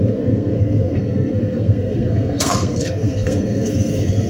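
A steady low hum, with one sharp plastic click about two and a half seconds in and a few lighter clicks after it: a plastic popsicle-mold lid with its stick being pressed onto a filled mold.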